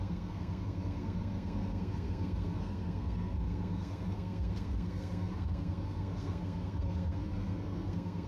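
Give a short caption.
A steady low hum throughout.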